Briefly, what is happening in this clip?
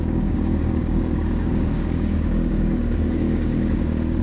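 Kawasaki Z750's inline-four engine with an SC-Project aftermarket exhaust, running at low, steady revs.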